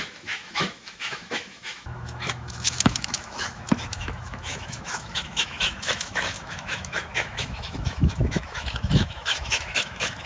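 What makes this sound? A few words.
dog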